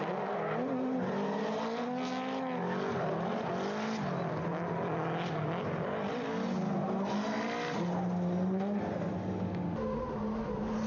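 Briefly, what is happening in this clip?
Two drift cars, a Nissan S13 and a BMW E36, sliding in tandem: engines revving up and down through the drift with tyre squeal.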